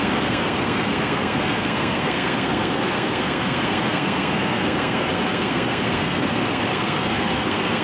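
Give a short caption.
Whitewater rapids of the River Glaslyn rushing steadily over rocks in a steep gorge.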